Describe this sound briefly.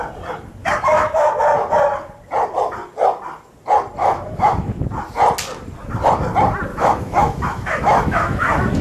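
Dogs barking in rapid repeated bursts, the aggressive barking of protection-dog bite training as a decoy agitates the dog.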